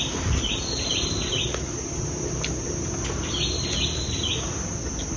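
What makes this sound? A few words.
bird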